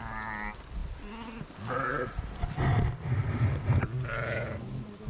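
Sheep bleating several times in short quavering calls. Two sharp knocks about two and a half and three and a half seconds in are louder than the bleats.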